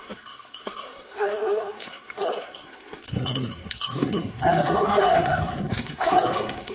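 A hunting dog giving tongue on a track: several short baying calls and one longer one about three and a half to five and a half seconds in. Heavy rustling through forest litter starts about three seconds in.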